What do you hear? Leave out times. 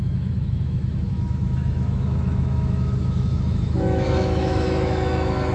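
Diesel freight locomotive air horn.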